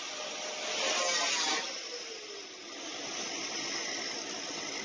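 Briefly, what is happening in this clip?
A hand-held cut-off tool run in short bursts, its whine rising as it spins up and falling away as it winds down after each burst.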